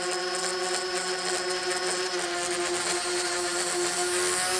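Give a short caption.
Vortex 250 Pro racing quadcopter's motors and propellers whining in flight.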